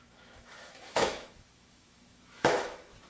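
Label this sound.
cardboard box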